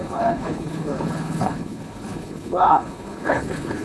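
Small Syma X11 toy quadcopter's motors and propellers buzzing steadily in the air, fading out a little under halfway through, with faint voices over it.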